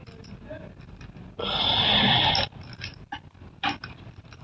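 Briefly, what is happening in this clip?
Plastic gear cube puzzle being twisted by hand: faint irregular clicking and rattling of its geared pieces in short bursts.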